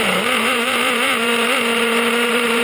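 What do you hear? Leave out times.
Traxxas Revo's 3.3 cc two-stroke nitro engine running, heard close from a camera on the chassis.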